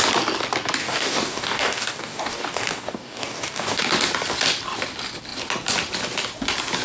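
Plastic snack-chip bag of Plentils lentil chips crinkling and crackling in irregular handfuls as it is handled and reached into.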